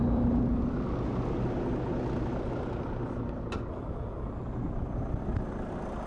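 Volvo D13 13-litre inline-six diesel in a 2018 Volvo VNL64T idling steadily, with a single sharp click about three and a half seconds in.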